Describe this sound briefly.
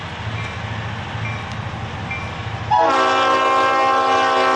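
EMD SW1200 switcher locomotive's diesel engine running with a low pulsing rumble as it approaches.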